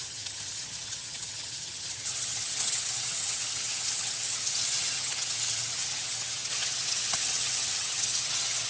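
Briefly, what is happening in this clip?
Thin slices of meat sizzling on a hot perforated steel grill plate over a wood fire.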